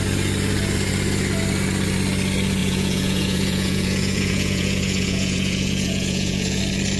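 Diesel engine of an XCMG single-drum road roller running steadily at close range, a loud, even engine note.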